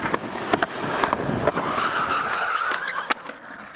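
Skateboard wheels rolling on a concrete path, clicking over the pavement joints, then a skidding slide that lasts about a second and a half and ends with a knock.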